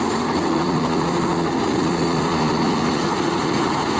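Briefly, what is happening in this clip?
Helicopter running on the ground with its main rotor turning.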